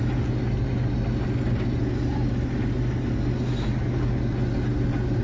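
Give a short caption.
Combine harvester running steadily under load as its pickup header gathers a swath, heard from inside the cab: a constant low engine and machinery drone.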